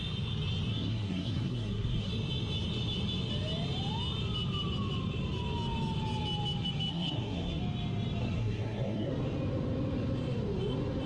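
A siren winds up quickly about four seconds in and then slides slowly down in pitch for about five seconds, followed near the end by a faster wail rising and falling about once a second. Underneath is a steady loud rumble of motorcycle engines and road noise from riding a Yamaha XMax 400 scooter in a motorcycle convoy.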